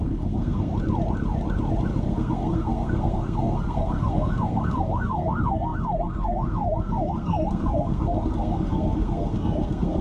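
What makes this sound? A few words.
ambulance siren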